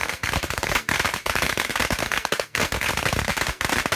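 A string of firecrackers going off: a rapid, loud run of bangs that starts suddenly and rattles on with only brief gaps.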